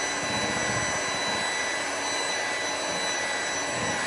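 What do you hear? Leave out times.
Electric hand mixer running at one steady speed, its beaters whipping double cream in a glass bowl: a steady high-pitched motor whine over a whirring hiss.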